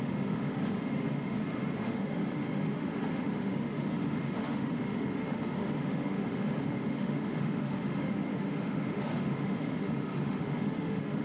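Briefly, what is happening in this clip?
Gas forge burners running with a steady, loud roar and a thin steady whine above it, while a sword blade heats inside; a few faint metallic ticks come through now and then.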